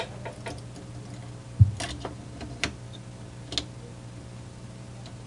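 Scattered small clicks and taps of component leads being pushed into and bent over on an eyelet circuit board held in a helping-hands stand, with one dull knock about one and a half seconds in.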